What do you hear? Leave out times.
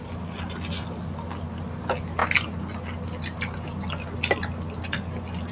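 Close-miked chewing and wet mouth sounds of eating grilled meat by hand: scattered smacks and clicks over a steady low hum.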